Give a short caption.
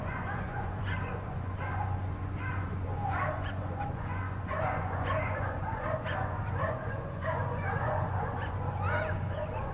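Several dogs barking and yipping over one another without a pause, over a steady low hum.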